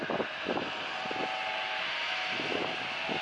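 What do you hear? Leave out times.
Jet engines of a twin-engine airliner on the runway, a steady high whine that slowly builds, over motorbikes passing close by on the road.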